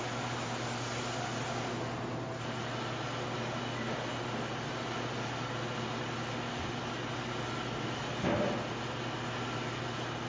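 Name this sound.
sawmill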